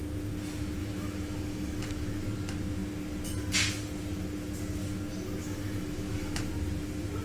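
Steady low mechanical hum with a constant tone. Over it come a few soft taps and one short scrape about three and a half seconds in, as thin raw potato slices are handled and set down on a cutting board.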